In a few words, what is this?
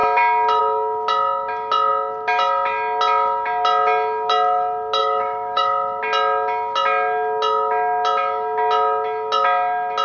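church bells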